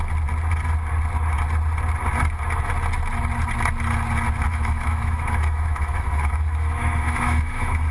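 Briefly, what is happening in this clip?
Gilera Runner 180 scooter's single-cylinder engine running at cruising speed, with wind and road noise from the ride. The sound stays mostly steady throughout.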